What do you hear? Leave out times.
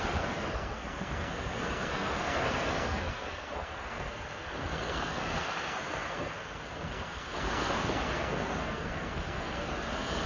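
Baltic Sea surf: small waves breaking and washing up a sandy shore, with wind buffeting the microphone.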